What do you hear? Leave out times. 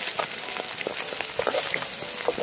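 Pieces of bhola fish frying in hot oil in a metal karahi.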